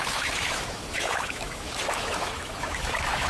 后沃海濱公園, Beigan Township - Tide
Sound of the waves, Small beach, Tide
Zoom H6 +Rode NT4
福建省, Mainland - Taiwan Border